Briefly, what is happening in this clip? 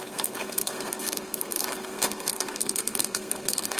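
Hand ratchet with a socket clicking in quick, irregular runs as bolts are tightened down onto a metal bracket.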